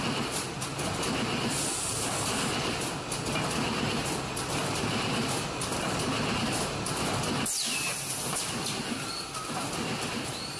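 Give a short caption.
Fully automatic double-piece carton stitching machine running, with a steady mechanical clatter and frequent sharp clicks.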